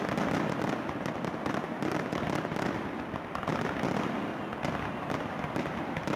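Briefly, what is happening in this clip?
Aerial fireworks shells bursting in a rapid, overlapping barrage of bangs, with no let-up.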